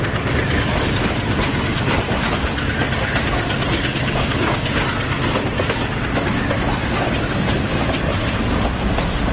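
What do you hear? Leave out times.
A short-line freight train passing close by.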